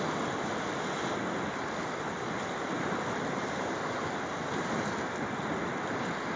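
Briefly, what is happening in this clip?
Sea waves washing against a rocky shore with wind on the microphone.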